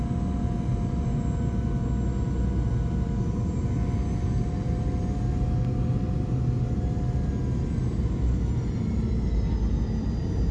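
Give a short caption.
Boeing 717's rear-mounted Rolls-Royce BR715 turbofan heard from inside the cabin beside the engine: a steady deep roar with a whine on top that slowly rises and falls as the jet descends on its landing approach.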